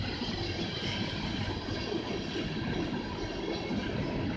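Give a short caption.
Empty coal hopper cars rolling over a railway bridge overhead: a steady rumble and clatter of wheels on the rails.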